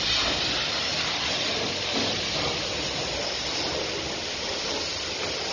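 High-pressure spray wand of a self-serve car wash spraying water in a steady hiss.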